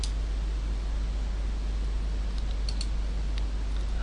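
A few faint computer mouse clicks, scattered and short, over near-silent room tone.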